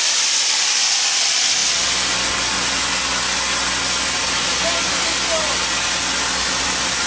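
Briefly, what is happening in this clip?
High-pressure water jet from a robotic nozzle head blasting rust and coating off a steel storage tank wall. It makes a loud, steady hiss with a sweeping, wavering tone.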